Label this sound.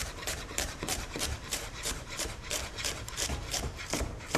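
knife chopping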